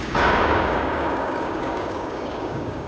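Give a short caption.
Water running from a metal tap into a marble hamam basin.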